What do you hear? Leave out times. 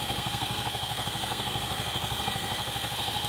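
Belt-driven band sawmill running, its blade cutting lengthwise through a large log in a steady, continuous whine and rasp.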